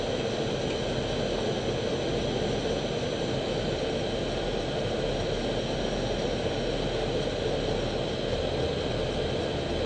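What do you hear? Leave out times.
Steady cockpit noise of an Airbus A319 on final approach.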